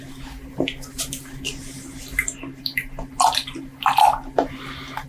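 A man sipping beer from a glass and swallowing: small wet mouth and liquid sounds and light clicks, with two louder short sounds about three and a half seconds in.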